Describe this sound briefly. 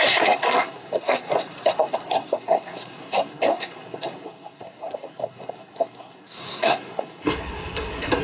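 Unfastening the ground wire's screw and locking nut from a microwave oven's metal chassis by hand: a string of light clicks, taps and scrapes of small metal parts.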